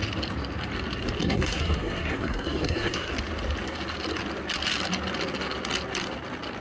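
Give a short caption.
A 16 mm scale model train of metal tipper wagons hauled by a Roundhouse 0-6-0 electric locomotive running along the track, heard from on board a wagon: a steady rumble and rattle with rapid clicking from the wheels.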